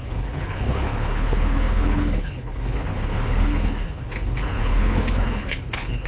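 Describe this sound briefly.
Tractor engine under load.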